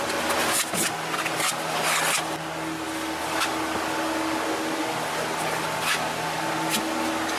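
Small plastic spreader working Bondo body filler over a metal quarter panel: a few short, scattered scrapes over a steady low hum.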